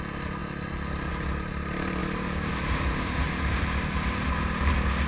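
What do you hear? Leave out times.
Engine of an off-road vehicle ridden along a dirt trail, running steadily with the revs rising and falling as it speeds up and eases off, several surges over the stretch. A low rushing noise from wind and the trail runs under it.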